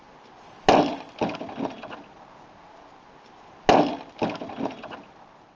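A thrown short sword hitting a wooden plank target twice, about three seconds apart. Each is a sharp, loud wooden impact followed by a few lighter knocks.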